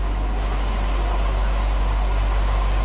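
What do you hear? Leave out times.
Steady low hum under an even hiss of background noise in a large indoor hall, with no distinct events standing out.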